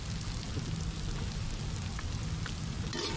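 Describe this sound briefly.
Onion-tomato masala with freshly added spice powders sizzling in a black metal kadai.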